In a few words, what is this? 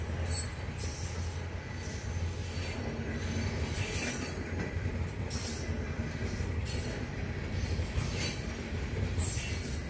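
freight train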